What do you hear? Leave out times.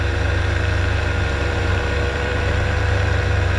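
Paramotor engine and propeller running steadily in flight, with wind rumble on the microphone.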